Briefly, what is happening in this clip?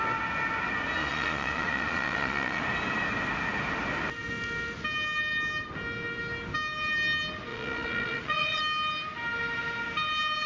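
German two-tone fire-brigade sirens (Martinshorn) sounding on vehicles driving out on an emergency call, over engine and road noise.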